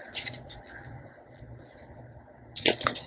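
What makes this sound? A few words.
playing cards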